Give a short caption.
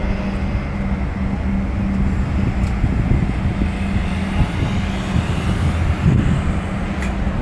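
Outdoor vehicle or engine rumble with a steady low hum.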